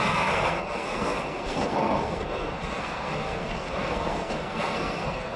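Creek water running over a gravel and ice-edged bank, with wind buffeting the microphone. The noise swells briefly near the start and again about one and a half seconds in.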